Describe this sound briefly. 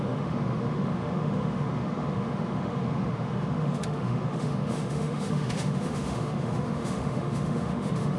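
Cotton swab rubbing on a printed circuit board and the board being handled on the bench.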